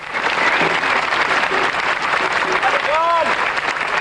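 A crowd applauding, the clapping starting suddenly just after the beginning and keeping on steadily. About three seconds in, a single voice calls out over it.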